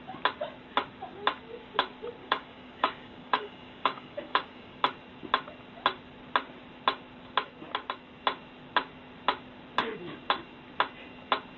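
Mechanical pendulum metronome ticking steadily, about two sharp clicks a second, with a few extra out-of-step clicks in between.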